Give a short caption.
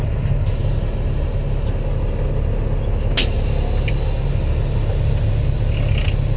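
Peterbilt 379 truck's diesel engine heard from inside the cab.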